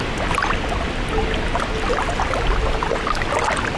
Barragem, Miranda do Douro, Portugal - Barragem em Miranda do Douro
Barragem de Miranda do Douro. Mapa Sonoro do rio Douro. Miranda do Douro, Power Plant. Douro River Sound Map
16 May